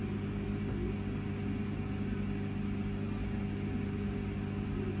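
Steady low electrical hum over a faint hiss, as from a marine aquarium's water pump running.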